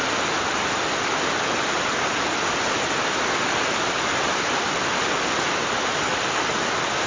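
Water rushing down a sloping concrete spillway and churning at its foot: a steady, even rush.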